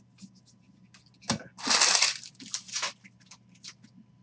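Stack of trading cards being handled: a sharp tap about one and a half seconds in, a loud scraping rustle of card against card about two seconds in, and a few shorter rustles after it.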